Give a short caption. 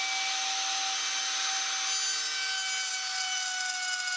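Electric trim router running at speed, its bit cutting into a pine slat: a steady high whine over the hiss of the cut, the pitch sagging slightly now and then as the bit takes load.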